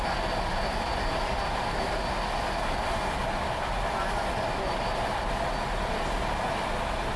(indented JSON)
{
  "title": "Modřice, Modřice, Česko - Train ride through Modřice, Brno",
  "date": "2019-07-25 10:43:00",
  "description": "Train drumming and clacking, people chatting, passengers getting on.\nZoom H2n, 2CH, handheld.",
  "latitude": "49.13",
  "longitude": "16.61",
  "altitude": "206",
  "timezone": "Europe/Prague"
}